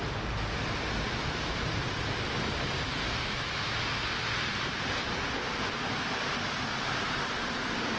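NS Mat '64 electric multiple unit approaching and running past along the platform: a steady rolling rumble and hiss of the train on the rails, the higher part of the noise growing as it draws level.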